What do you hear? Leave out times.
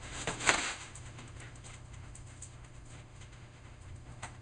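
A dog tearing apart and chewing a cardboard box.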